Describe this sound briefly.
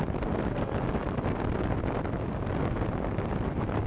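Heavy wind roar on an action-camera microphone on a Harley-Davidson motorcycle at highway speed, with the low drone of the bike and road underneath.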